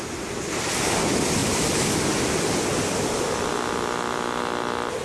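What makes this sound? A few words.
ocean surf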